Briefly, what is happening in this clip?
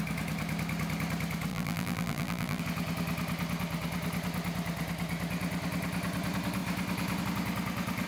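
Suzuki SV650's V-twin engine idling steadily, a continuous even pulsing throb.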